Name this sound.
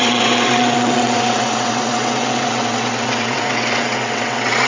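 drill press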